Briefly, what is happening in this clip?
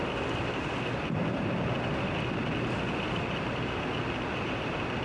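Baseballs smacking into a catcher's gear as he blocks them on his knees.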